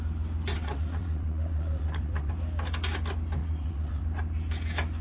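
Scattered light metal clicks and knocks from the saddlebag brackets and their hardware being handled and fitted, with a small cluster of them about 2.5 s in and another near the end, over a steady low hum.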